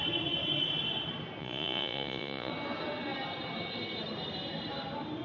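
A steady, high-pitched whistle-like tone held for about two seconds, breaking off briefly, then sounding again until the end, over a low murmur of voices.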